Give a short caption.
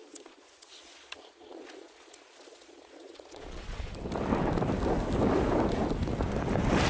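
Wind buffeting a skier's camera microphone.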